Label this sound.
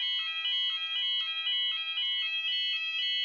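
fire alarm sounder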